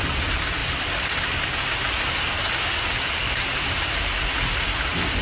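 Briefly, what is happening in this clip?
Heavy rain falling steadily with a constant hiss.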